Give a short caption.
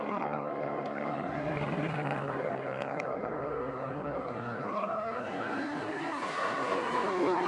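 High-performance car engine revving hard as it accelerates away.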